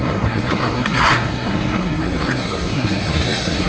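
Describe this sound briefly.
Kobelco SK140 hydraulic excavator's diesel engine running steadily as it digs and loads rock, with a steady hum under it. Sharp clanks of the steel bucket and rock come several times.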